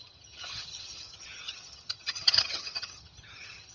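Metal rat trap rattling, with rustling and a cluster of light clinks and clicks about two to three seconds in.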